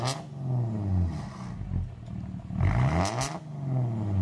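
Car engine sounding through an aftermarket racing exhaust, revved twice: each time the pitch climbs quickly and then falls back to idle over about a second. The second rev comes about three seconds in.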